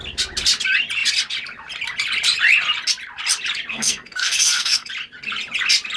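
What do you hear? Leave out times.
A mixed flock of cockatiels and budgerigars chattering, chirping and squawking without pause, with short rising whistles among the calls.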